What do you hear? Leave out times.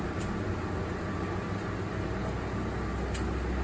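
City bus running at low speed through a turn, heard inside the cab.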